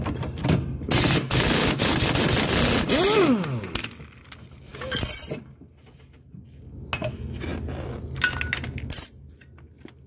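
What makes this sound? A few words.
impact wrench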